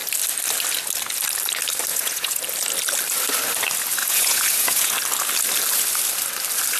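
Shallow stream water trickling and splashing among stones, with many small irregular splashes.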